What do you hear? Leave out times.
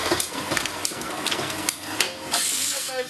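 Irregular metallic knocks and clicks of mechanics' hand tools working on a Škoda Fabia S2000 rally car.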